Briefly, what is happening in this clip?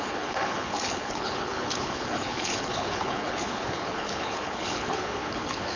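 Fingers mixing rice with a vegetable dish on a steel plate: soft wet squishes and scattered light clicks.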